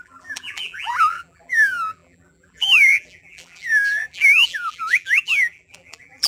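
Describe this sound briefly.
White-rumped shama singing.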